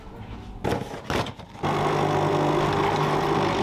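Two knocks, then a small electric appliance switches on and runs with a steady hum and hiss. It cuts off abruptly at the end.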